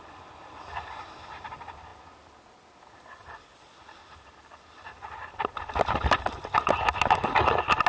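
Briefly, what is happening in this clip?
Tandem paragliding touchdown on stony grass.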